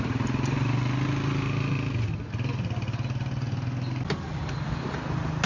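A motor vehicle engine running steadily at a low, even pitch, dipping briefly about two seconds in, with two sharp clicks near the end.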